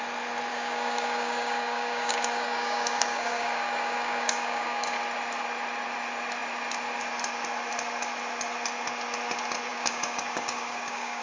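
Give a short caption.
Electric hot-air popcorn popper: its fan motor and heater run with a steady hum while corn kernels pop inside.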